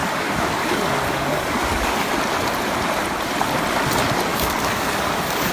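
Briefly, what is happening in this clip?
Fast river current rushing steadily past the bank.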